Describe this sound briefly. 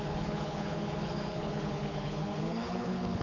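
Drone's motors and propellers whining steadily.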